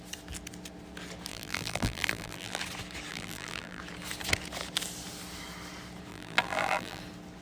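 Scattered soft paper rustles and small clicks, as Bible pages are turned to find a passage, over a steady low hum.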